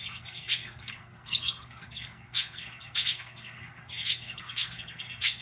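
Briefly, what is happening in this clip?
Pet budgerigars chattering steadily, with frequent sharp, high chirps at irregular intervals.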